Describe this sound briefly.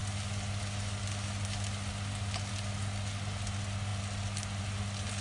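Chicken sisig frying and sizzling in a frying pan and a sizzling plate over gas burners, with a spoon stirring through the pan.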